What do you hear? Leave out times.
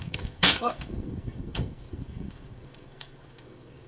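Handheld power drill with an extension bit driving screws into the demolition hammer's housing in four short bursts, the motor whine rising and falling each time. The screws are run down snug, not yet at final tightness.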